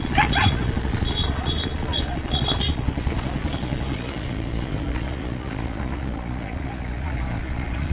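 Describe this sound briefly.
Car and motorcycle engines running at low speed as vehicles roll slowly past, with people talking in the background.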